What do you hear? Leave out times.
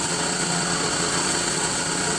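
CNC mill spindle running at high speed, a quarter-inch three-flute cobalt end mill cutting into an aluminium block, with a compressed-air blast hissing at the cut to clear the chips. A steady, even noise with a high-pitched whine.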